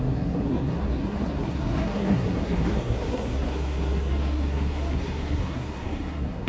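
Vehicle driving, with steady engine and road rumble heard from inside the cabin. A single short click near the end.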